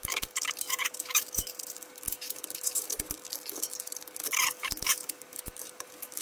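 Sheet-metal parts of a Tefal bread toaster clicking, scraping and rattling as they are pried and handled with a screwdriver during disassembly, with irregular sharp metallic taps.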